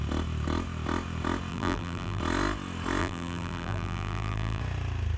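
Yamaha NMAX scooter's single-cylinder engine running through a JVT power pipe aftermarket exhaust, with rhythmic pulses about three times a second. About two seconds in it revs up, then falls back to a steady idle.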